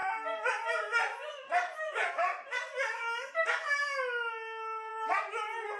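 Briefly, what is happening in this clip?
Siberian husky howling and 'talking': a string of wavering, broken howls.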